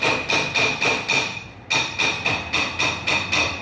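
Metal being struck repeatedly, hammer-style, about four blows a second, each blow ringing with a high metallic tone; the blows break off briefly about halfway through, then resume at the same pace.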